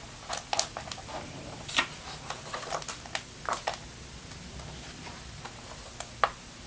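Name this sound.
book pages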